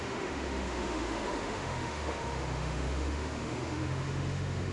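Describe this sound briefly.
A steady hiss throughout.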